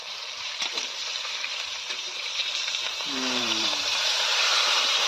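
Pork pieces frying in hot oil in a wok with freshly added chopped onion and green chilli: a steady sizzle that grows louder about three seconds in.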